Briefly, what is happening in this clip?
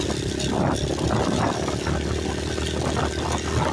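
A 2021 Hawk DLX 250 motorcycle engine running steadily under way on a dirt road, with frequent short knocks and crackles over the drone.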